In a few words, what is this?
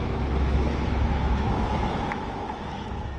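traffic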